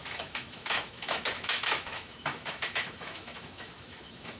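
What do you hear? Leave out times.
Metal spatula scraping and turning potatoes in a skillet on a wood cook stove.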